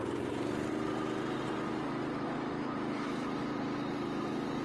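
Predator 212cc single-cylinder four-stroke engine on an old Moto-Mower garden tractor, running steadily under the rider.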